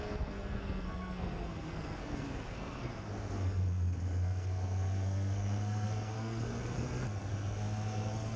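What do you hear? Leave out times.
IAME Cadet kart's single-cylinder two-stroke engine on track.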